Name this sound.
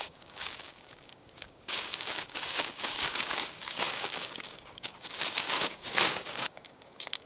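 paper crinkling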